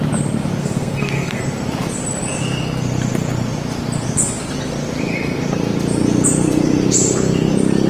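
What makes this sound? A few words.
bird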